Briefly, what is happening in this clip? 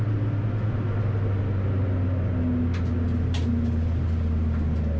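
Ford Puma Cup race car's four-cylinder engine heard from inside the cabin, the revs easing down steadily for most of the time.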